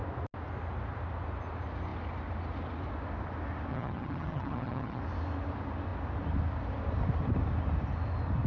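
Steady low rumble of an approaching CSX freight train's diesel locomotives, cutting out for an instant about half a second in.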